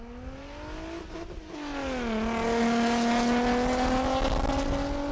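Volkswagen Golf Mk3 accelerating hard through the gears. The engine note rises, drops at an upshift about two seconds in, then climbs again and grows louder as the car comes up to and passes by.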